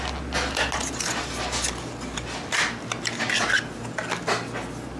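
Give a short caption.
Makeup packaging and compacts being handled on a tabletop: scattered small clicks, taps and light knocks of plastic and cardboard.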